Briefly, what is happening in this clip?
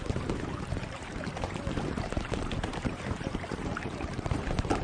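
ASMR audio: a dense, crackly stream of small clicks and soft rustling noise.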